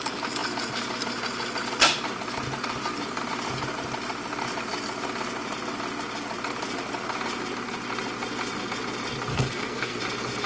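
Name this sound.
drill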